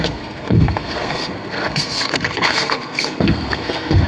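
Handling and movement noise from someone moving about in an attic: one louder short thump about three-quarters of a second in, then scattered light clicks, knocks and rustling.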